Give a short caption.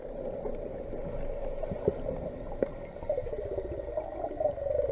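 Underwater sound picked up by a submerged camera.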